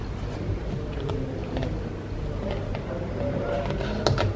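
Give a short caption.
Hands handling thread on a foam packaging insert: light scattered taps and rustles.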